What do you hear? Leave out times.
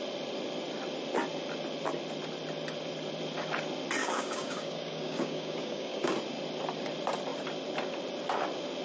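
Steady hum heard from inside a parked vehicle's cab.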